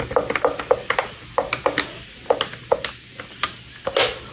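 Plastic keys on a Yealink T41S IP desk phone being pressed in an irregular run of short clicks, like typing, with one louder click a little after four seconds in.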